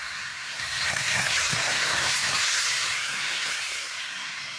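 ICE 3 model train running past on the track: its electric motor and wheels rattling on the rails. It gets louder about a second in as it passes close, then fades.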